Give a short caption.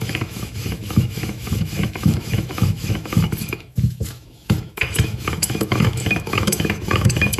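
Wooden rolling pin rolling back and forth over soft, buttered paratha dough on a floured silicone mat: repeated rubbing strokes.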